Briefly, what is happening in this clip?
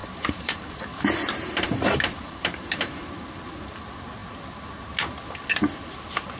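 Metal clicks and a short scraping rattle as a Walther-Colt 1911 .22 pistol is handled and its slide drawn off the frame during takedown.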